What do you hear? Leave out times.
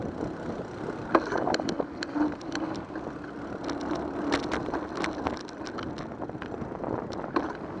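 Riding noise picked up by a bicycle-mounted camera: a steady rush of wind and road noise.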